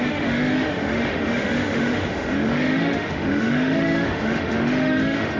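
Can-Am XMR off-road engine on its stock exhaust, running under throttle while riding, its note rising and falling over and over as the throttle is worked.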